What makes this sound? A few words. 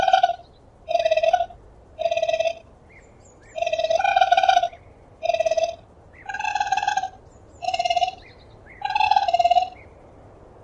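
raccoon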